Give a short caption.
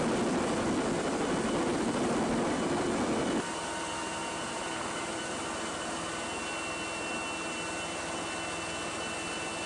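MV-22 Osprey tiltrotor's engines and rotors running: a steady rushing noise that changes suddenly several times. It carries faint steady whining tones for a stretch early on.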